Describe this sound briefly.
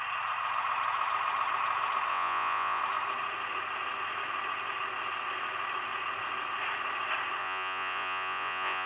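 Diesel engine sound from an ESU LokSound 4 sound decoder in a Fleischmann BR 212 model locomotive, played through the model's small loudspeaker, with little low end.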